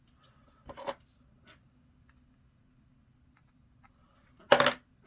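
Small clicks and scratches of plastic miniature parts being handled and fitted together in the fingers, with a short louder handling noise about half a second in and a brief louder one near the end.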